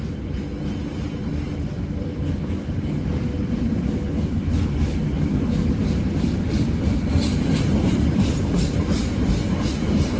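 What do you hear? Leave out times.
Container flat wagons of a long freight train rolling past steadily: a continuous rumble of steel wheels on rail.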